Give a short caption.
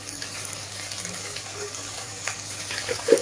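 Sliced onion, capsicum, tomato and carrot frying in oil in a kadai: a soft, steady sizzle.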